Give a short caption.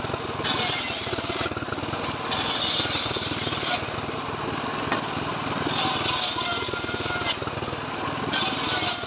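Homemade circular saw bench cutting mahogany boards.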